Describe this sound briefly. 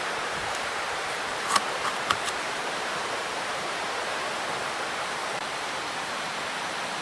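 A knife chopping leafy greens on a wooden cutting board.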